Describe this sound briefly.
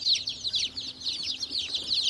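A crowd of baby chicks peeping continuously, many short high chirps overlapping.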